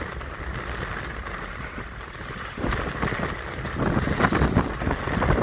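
Wind buffeting the microphone over water rushing and splashing along the hull of a sailboat under sail, growing louder and gustier about two and a half seconds in.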